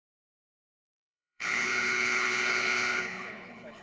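Silence, then a gymnasium scoreboard buzzer comes in suddenly with one steady, buzzy tone held for about a second and a half, fading away in the gym's echo.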